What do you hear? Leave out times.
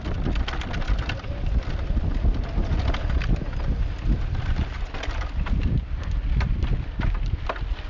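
Wind buffeting a bike-mounted action camera's microphone over the rumble of mountain bike tyres on a dry dirt singletrack, with frequent clicks and rattles from the bike as it rides over the bumps.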